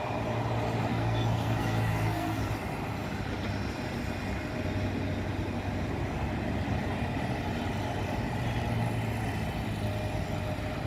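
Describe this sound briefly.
Motorcycles and other road traffic passing close by, engines running over a steady background hum.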